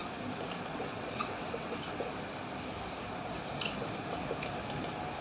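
Marker pen writing on a whiteboard: faint, scattered squeaks and taps of the felt tip over a steady background hiss.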